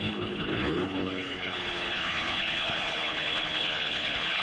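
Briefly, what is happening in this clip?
1965 Flandria Concorde 5 hp motorcycle engine being started.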